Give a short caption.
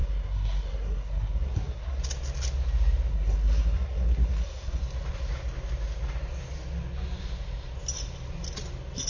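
A steady low rumble runs throughout.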